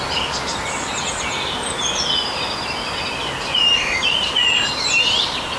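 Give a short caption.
Songbirds singing, a varied run of high whistles, trills and short chirps coming in clusters.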